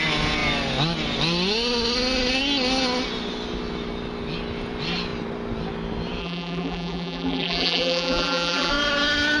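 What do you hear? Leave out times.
HPI Baja 5T 1/5-scale RC truck's small two-stroke petrol engine running and revving up and down over and over, its pitch rising and falling with each burst of throttle.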